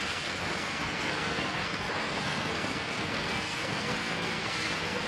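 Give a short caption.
An ATV engine running under way.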